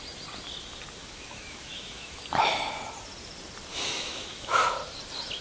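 A man stifling a fit of laughter: three short, breathy snorts and sniffs through the nose, the first and sharpest about two seconds in, the others near the end.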